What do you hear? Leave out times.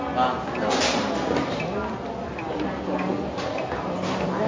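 Đàn bầu, the Vietnamese monochord, plucked a few times: each single note rings briefly and dies away, with people talking over it.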